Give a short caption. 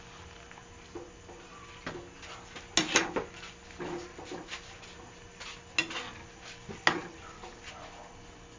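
A metal ladle stirring a soupy broth in a metal wok, scraping and clinking against the pan. There are sharp knocks now and then.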